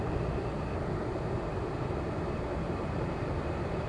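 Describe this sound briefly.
Car engine and tyre noise heard from inside the cabin as the car accelerates out of a roundabout.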